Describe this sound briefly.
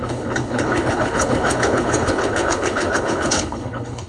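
Electric sewing machine stitching steadily at a quick, even rate as layered cotton and interfacing are fed through.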